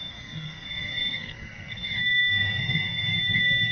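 Audio track presented as a recording of the 1977 Wow! signal: a steady high-pitched whistle that swells in level from about a second in. A second, higher steady tone drops out briefly near the middle, over a deeper rumble.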